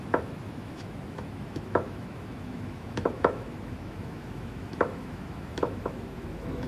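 High-heeled pumps clicking on a wooden floor: a woman's footsteps, about ten sharp, unevenly spaced steps.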